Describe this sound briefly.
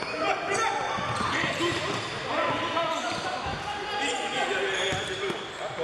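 Pickup basketball game on a hardwood gym floor: the ball bouncing, sneakers squeaking in short high-pitched chirps, and players calling out indistinctly, all echoing in a large gym.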